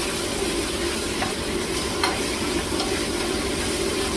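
Floured chicken pieces and peanuts sizzling in oil in a frying pan over high heat as they are stirred with a spatula, with a few clicks of the spatula against the pan.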